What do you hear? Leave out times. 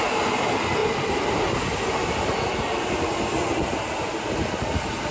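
Negishi Line (Keihin-Tohoku Line) electric commuter train running along the track: a steady rumble and rush of wheels on rails that starts abruptly a moment in.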